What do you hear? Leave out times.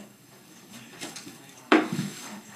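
Animal sounds from a black Labrador and a Bengal cat facing off on a staircase.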